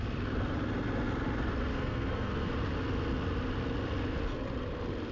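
Motorcycle cruising at steady speed: a continuous engine hum under wind and road noise.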